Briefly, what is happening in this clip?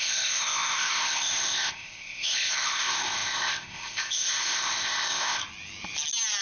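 Dremel rotary tool with a small cut-off wheel cutting a plastic panel, run at low revs so it cuts rather than melts the plastic. It runs in spells broken by short pauses, its whine rising and falling in pitch.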